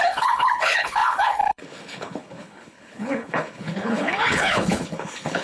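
A cat meowing: one long call that rises and then falls in pitch, about three-quarters of the way through. Near the start, louder voice-like sounds cut off abruptly.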